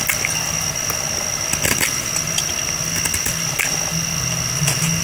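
About six sharp clicks and knocks at uneven intervals, two close together at the start and another pair about one and a half seconds in, over a steady faint high-pitched whine and a low hum.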